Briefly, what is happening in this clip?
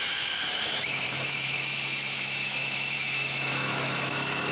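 A spruce strip twisted by hand between the serrated jaws of an Irwin bench vise, the wood scraping and squealing as the teeth shave it round into a dowel.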